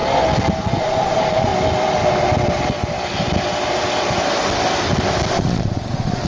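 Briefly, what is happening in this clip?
Tunnel-hull speedboat's engine running at speed, a whining note that wavers up and down.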